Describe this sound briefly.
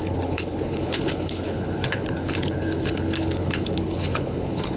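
Scattered clicks and rustles of camping gear being handled as a small gas stove is unpacked and set up.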